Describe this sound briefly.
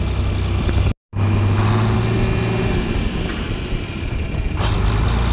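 John Deere 4020 tractor's six-cylinder engine running under way.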